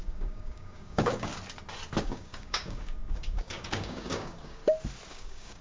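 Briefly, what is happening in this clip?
Scattered knocks and clatter of things being handled and set down.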